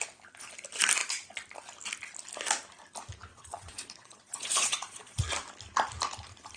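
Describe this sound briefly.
Pit bull chewing raw meat and licking its mouth close to the microphone: a continuous, irregular run of wet mouth clicks with occasional low thumps.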